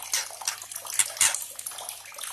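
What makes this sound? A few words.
songbird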